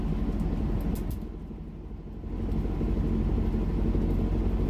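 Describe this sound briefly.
Van de Graaff generator's electric motor and belt running with a steady hum.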